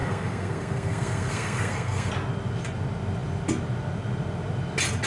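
Steady low rumble of a running cremator, with a long steel rake scraping as it is drawn out through the cremator's hatch. A few light knocks and a louder metal clank near the end.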